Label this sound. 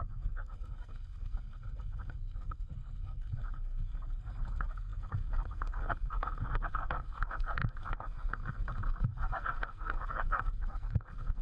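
stream water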